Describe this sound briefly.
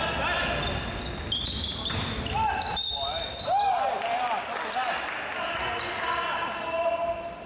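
Basketball game play in a large echoing sports hall: the ball bouncing on a hardwood court, short shoe squeaks, and players' voices calling out.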